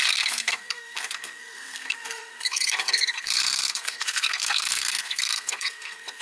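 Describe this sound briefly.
Screws being driven into wooden struts under a workbench with a cordless drill-driver and a long square-drive bit: scattered clicks and knocks of tool and wood handling.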